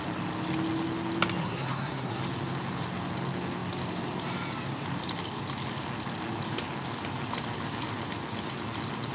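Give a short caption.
Steady rain falling and trickling, with about seven sharp ticks spread through it, and a few faint, brief chirps from small birds.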